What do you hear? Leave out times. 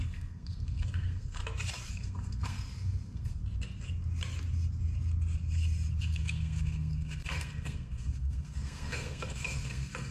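Hands handling brass plumbing fittings and wrapping them with PTFE thread-seal tape: rubbing and small metallic clinks throughout.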